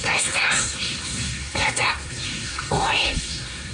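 A person whispering softly in short breathy bursts, three or four times.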